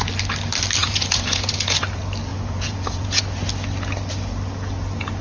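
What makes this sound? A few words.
wrapper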